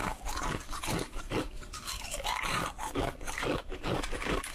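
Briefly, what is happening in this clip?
Thin ice pieces crunched and chewed in the mouth.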